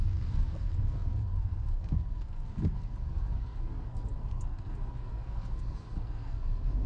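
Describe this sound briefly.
Inside a car driving slowly on wet streets: a steady low rumble of engine and tyre noise, with windshield wipers sweeping across the rain-wet glass now and then.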